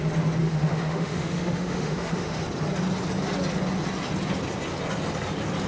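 Steady airport apron noise heard through the terminal windows: a low droning hum over a broad rumble.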